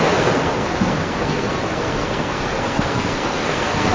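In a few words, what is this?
ocean waves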